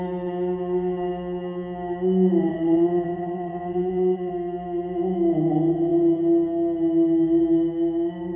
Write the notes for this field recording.
Kaunas botanical garden. Some kind of big round empty sculpture with great echo inside...I tried to sing...